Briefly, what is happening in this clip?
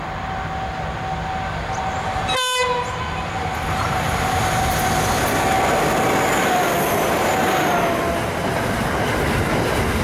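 A diesel-hauled iron ore train.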